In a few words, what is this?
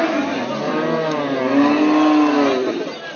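cow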